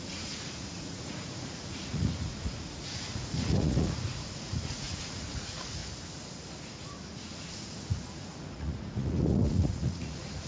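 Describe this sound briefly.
Strong gusty wind: a steady hiss.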